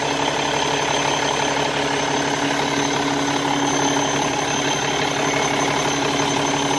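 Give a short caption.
Cummins ISX diesel engine idling steadily, heard up close at the turbocharger and exhaust manifold, with the abnormal noise on the exhaust side that the owner links to a broken turbo or a leaking exhaust manifold or manifold gasket.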